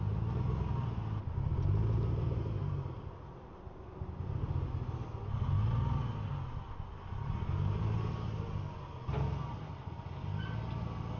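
Lowered GMC Sierra pickup's engine running with a deep exhaust note that swells and eases every couple of seconds under light throttle as the truck creeps at low speed. A single sharp knock about nine and a half seconds in.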